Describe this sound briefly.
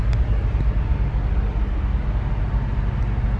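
Steady low hum and rumble of a cruise ship's machinery heard inside a cabin, unchanging throughout, with a couple of faint brief rustles.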